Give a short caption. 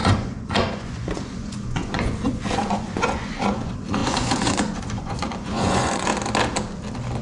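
A hand nutsert (rivet-nut) tool being worked to fit a rivet nut.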